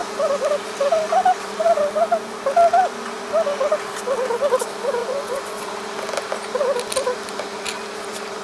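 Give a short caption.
A faint steady whine with scattered light clicks and short warbling chirps.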